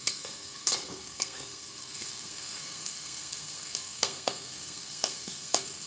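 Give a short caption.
Sliced green capsicum and garlic sizzling in hot oil in a metal wok, with a steady hiss. A metal spatula scrapes and knocks against the pan at irregular moments as the vegetables are stirred.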